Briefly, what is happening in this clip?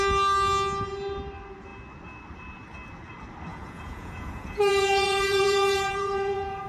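Horn of a Stadler FLIRT diesel multiple unit sounding the grade-crossing signal: two long blasts, a short one.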